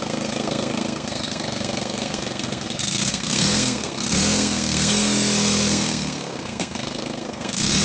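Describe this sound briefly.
Three-horsepower Briggs & Stratton single-cylinder engine running on nitromethane: a few short revving bursts.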